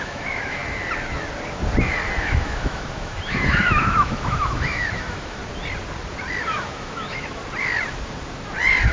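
Crows and seagulls squabbling over food, many short calls overlapping throughout. A few low thumps come through, about one and a half seconds in and again near the end.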